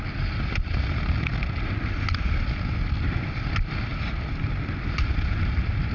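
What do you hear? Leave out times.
Racing skis carving a giant slalom course on firm snow, with wind rushing on the microphone.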